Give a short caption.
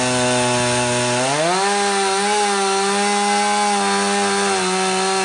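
Two-stroke gas chainsaw cutting into a large rotten walnut log, the engine's pitch sagging and recovering as the chain bites into the wood.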